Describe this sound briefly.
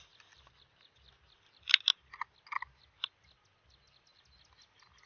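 A metal spoon clinking and scraping against a small bowl and a clay mortar as seasoning is spooned in.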